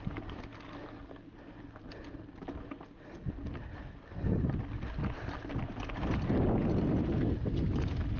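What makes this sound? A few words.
wind noise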